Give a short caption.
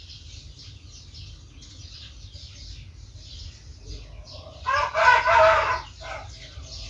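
Red beans rattling and scraping quietly as a metal spatula stirs them around a steel wok.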